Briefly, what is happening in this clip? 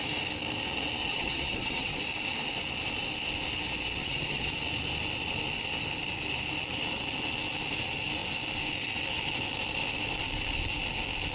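Gasless flux-cored MIG welding arc from an NBC 288 welder set to 175 amps, running steadily as a bead is laid on 10–12 mm steel plate.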